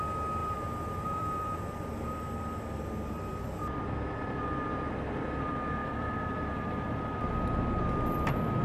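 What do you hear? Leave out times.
Heavy diesel equipment running steadily.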